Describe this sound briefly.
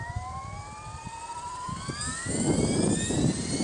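Electric RC helicopter (CopterX 500) spooling up.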